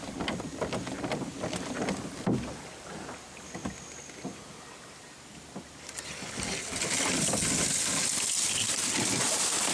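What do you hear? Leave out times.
Small kayak being paddled along a still creek: irregular paddle splashes and light knocks on the hull.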